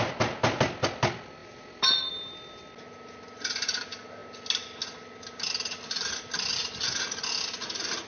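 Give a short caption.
Lever chain hoist ratcheting as it is pumped to pull out a crushed car body panel.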